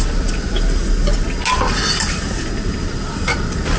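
A spoon clinking and scraping against a metal camping bowl as food is scooped, a few sharp separate clinks over a low steady rumble.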